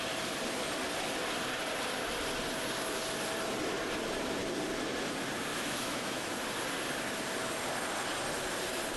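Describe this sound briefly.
Jet airliner engines at takeoff power.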